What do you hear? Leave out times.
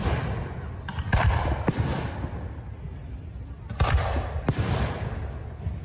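Aerial firework shells bursting overhead: about six sharp bangs.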